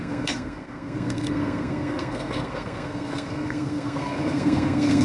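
A steady engine or motor hum that grows louder over the last couple of seconds. A few light metal clicks come about half a second and one and a half seconds in, as locking pliers grip the donkey pump's piston rod while its cup-washer nut is tightened.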